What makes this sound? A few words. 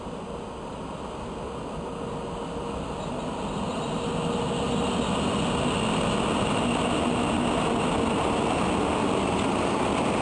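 freight train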